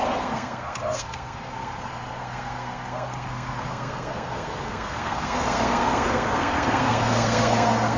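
Motor vehicle traffic passing, with a steady engine hum that swells about five and a half seconds in and fades near the end. A few light clicks about a second in.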